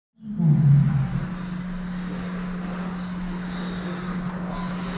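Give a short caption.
Xray X4 1/10 electric touring car with a 21.5-turn brushless motor running practice laps.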